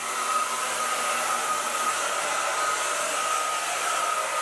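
Handheld hair dryer running steadily to blow-dry a wet puppy: an even rush of air with a constant high whine.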